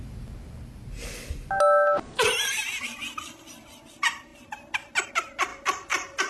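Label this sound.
dog splashing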